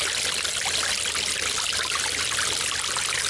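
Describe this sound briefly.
Water from a granite fountain splashing and running steadily as it falls into the basin, with a steady low hum underneath.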